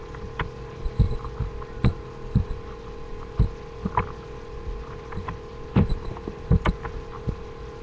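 Irregular clicks and knocks of a computer's mouse and keyboard being worked, over a steady electrical hum.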